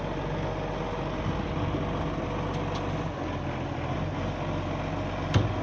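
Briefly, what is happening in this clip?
Side-loading garbage truck's diesel engine idling.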